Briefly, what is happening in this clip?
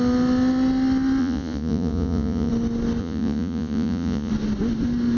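Suzuki GSX650F's inline-four engine running at riding speed, its pitch rising slowly under throttle and dropping sharply a few times at gear changes or throttle lifts, over steady wind and road rush.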